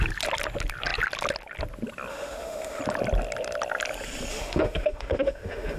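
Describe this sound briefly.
Water sound picked up by a diver's camera in an underwater housing.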